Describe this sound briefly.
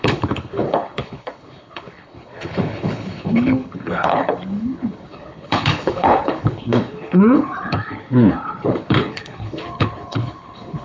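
Meal at a table: scattered clinks and taps of spoons and fingers against china plates and bowls, with short bursts of talk between them.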